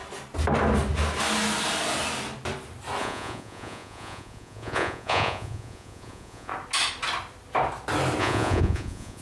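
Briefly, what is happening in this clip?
Makita MLT100 benchtop table saw switched on.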